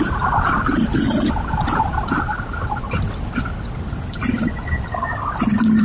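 Inside a city bus at highway speed: a steady rumble of engine and road noise, with the body and fittings rattling and clicking throughout. A few louder low surges come in, the strongest near the end.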